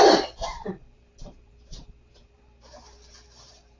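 A plastic bag being grabbed and handled: one loud rustle about a quarter second in, then a few light ticks and a faint crinkle near the end.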